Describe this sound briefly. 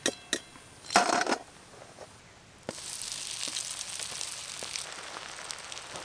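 A steel slotted spoon clinks and clanks several times against a metal wok and steel plates as fried pakoras are lifted out.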